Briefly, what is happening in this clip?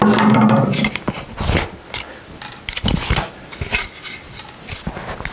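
Wooden boards and tools knocking and clattering as they are rummaged out of a box and handled: a string of irregular sharp knocks and clicks with short scrapes between them.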